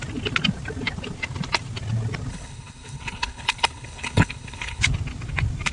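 Sparse small clicks and taps of plastic 3D puzzle-ball pieces being handled, picked off a wooden table and pressed into place on the curved puzzle, about half a dozen, two of them close together in the middle.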